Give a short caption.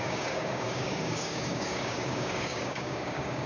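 Automatic carton folder gluer line with its conveyors and strapper running: a loud, steady mechanical din with a constant high hiss and occasional short knocks.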